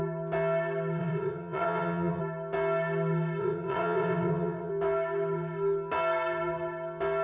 Rue Jean Jaurès, Haspres, France - Haspres - Département du Nord église St Hugues et St Achere volée - cloche grave.
Haspres - Département du Nord
église St Hugues et St Achere
volée cloche grave.